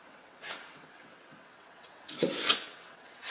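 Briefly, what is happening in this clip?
A scattering of short knocks and scrapes of kitchen prep work.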